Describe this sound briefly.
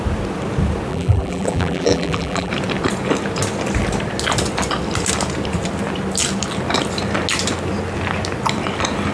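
Biting into and chewing masala-fried hard-boiled eggs close to the microphone.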